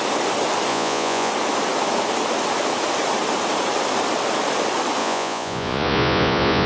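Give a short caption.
Rushing water.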